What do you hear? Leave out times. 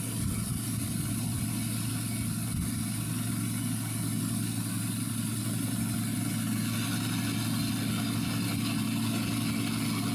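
Truck-mounted mobile diesel dispenser running steadily with a low engine-and-pump hum while it pumps diesel out through its hose, with a few brief knocks.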